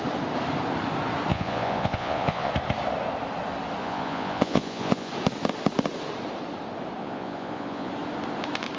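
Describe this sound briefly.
Aerial fireworks shells bursting.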